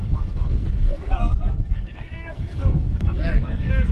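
Wind buffeting the microphone in a loud, gusty rumble, with shouts from footballers calling across the pitch at intervals.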